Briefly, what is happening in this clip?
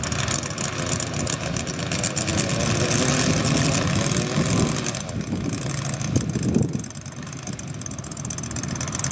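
Moki 250 cc four-stroke radial engine of a giant-scale RC Hellcat idling, turning a 32-inch three-blade propeller. Its level and pitch shift a few times as the model taxis out.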